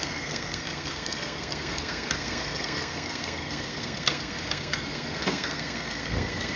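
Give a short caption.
Model streetcars running on a layout with live overhead trolley wire: a steady high-pitched small-motor whine over a crackling hiss, with frequent irregular clicks from wheels on the track and trolley poles on the wire.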